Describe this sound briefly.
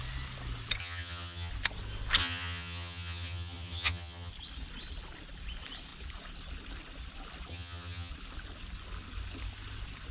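Water pouring and trickling from a pipe into a canal, a steady low rumble underneath, and a few sharp clicks.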